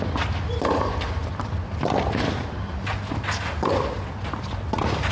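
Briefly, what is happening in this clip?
Tennis rally on a clay court.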